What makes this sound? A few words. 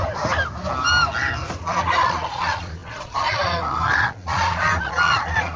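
goose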